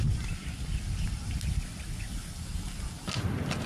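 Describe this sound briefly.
Hands working twine around the bamboo slats of a crab trap: scattered small clicks and rustles of the wood and string over a steady low rumble.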